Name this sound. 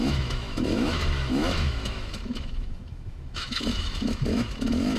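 dirt bike engine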